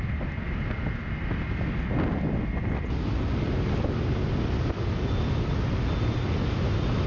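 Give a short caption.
Off-road vehicle's engine driving through dune sand on paddle tires.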